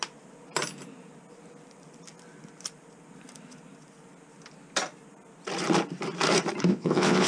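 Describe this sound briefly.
Small copper and brass scrap pieces clinking and rattling in a plastic bin as they are picked through and sorted by hand. The sound comes in irregular bursts with pauses between them, and a few single pieces give a short ringing clink.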